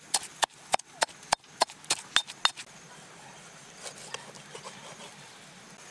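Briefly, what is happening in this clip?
Wooden pestle pounding red chillies in a stone mortar.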